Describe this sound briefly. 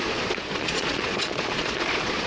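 Heavy rain falling on a tarp shelter: a steady hiss of rain with many sharp, irregular drop hits.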